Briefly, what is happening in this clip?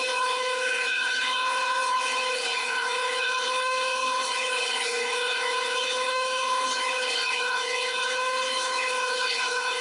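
Corded handheld power tool working a wooden block.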